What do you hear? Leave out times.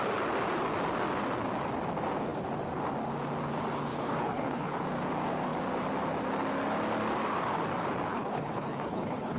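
Wind rushing over the open cockpit of a Factory Five race car at speed, mixed with the engine under load.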